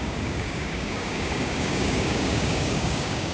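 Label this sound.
sea waves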